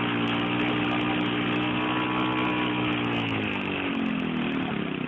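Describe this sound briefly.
Engine of a large radio-controlled J3 Cub scale model airplane.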